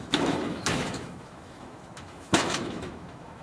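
Sheet-metal shed door rattling and banging in a series of sharp knocks, about five, as it is pulled at against its lock; the loudest bang comes about two and a half seconds in.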